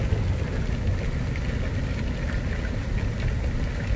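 Heavy rain falling steadily, a continuous hiss and rumble with no breaks.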